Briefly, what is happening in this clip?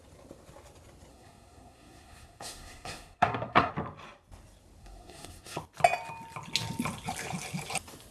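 A knife cuts through a baked cake and scrapes and taps on a wooden board, with knocks and clinks of plates and cutlery.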